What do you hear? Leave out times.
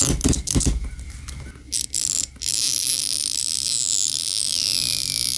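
Stretch-release battery adhesive strip being pulled out from under an iPhone 16 Pro battery.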